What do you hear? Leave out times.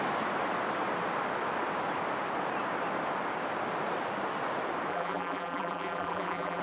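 Forest ambience: a steady rushing background with small birds chirping and trilling throughout.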